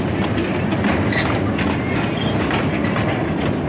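Miniature passenger train's cars rolling past on narrow-gauge track, the wheels clicking over the rail joints, with a few brief high squeaks.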